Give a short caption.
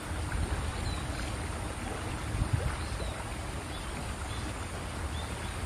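Steady sound of flowing river water, an even hiss with a low rumble beneath it, with faint short chirps scattered through it.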